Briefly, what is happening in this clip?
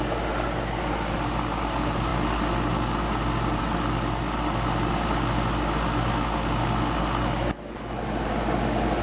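Air-conditioning condensing unit running during a refrigerant pump-down, compressor and condenser fan giving a steady mechanical hum.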